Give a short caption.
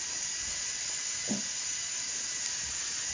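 Electric motor of a LEGO Technic RC crane running steadily with a high, hissing whine as it raises the boom.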